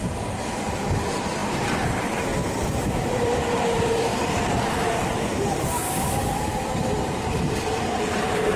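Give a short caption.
Meitetsu 2200 series electric train pulling into a station and running past close by, wheels clattering on the rails, with a steady whine as it slows.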